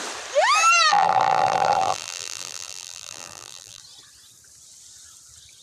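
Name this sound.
deer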